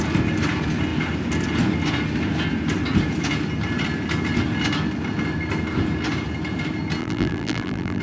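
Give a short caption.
Fendt 818 tractor pulling a Claas Quadrant 2200 large square baler at work: a steady engine drone with a constant clatter of knocks from the baling machinery. The sound fades slightly as the rig moves away.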